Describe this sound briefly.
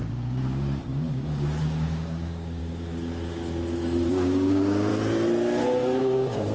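Turbocharged Mitsubishi 4G63 four-cylinder of a VW Polo Open Class rally car, running hard.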